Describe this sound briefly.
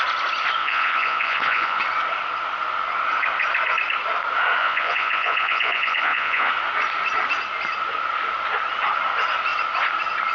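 Outdoor chorus of animal calls.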